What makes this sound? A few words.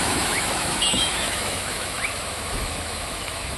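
floodwater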